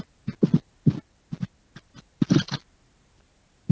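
A man's words trailing off, then a few short, faint, low murmurs and grunts spaced irregularly over the next few seconds.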